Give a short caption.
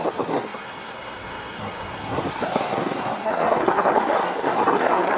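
Wind buffeting the microphone over the wash of surf on a beach, rising and falling.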